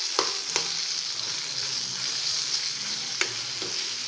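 Onion and tomato masala sizzling in a stainless steel kadai while a steel spoon stirs it, with a steady hiss. The spoon clinks against the pan a few times, loudest near the end.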